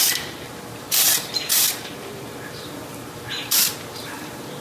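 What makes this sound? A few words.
spray can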